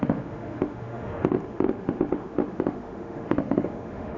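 Aerial fireworks popping and crackling: many sharp, irregular pops, several a second, as sparkling stars burst. A louder shell burst dies away right at the start.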